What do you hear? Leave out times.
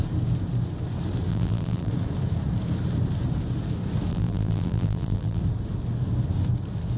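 Torrential rain pouring steadily, with the hiss of traffic on the flooded highway.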